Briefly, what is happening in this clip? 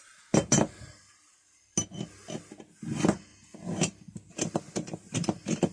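Rotary tool spinning a small brass wire brush inside the slot of an old monkey wrench.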